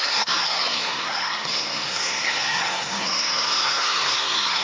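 Volleyball players and spectators shouting and calling out together in a gym, with a sharp knock about half a second in.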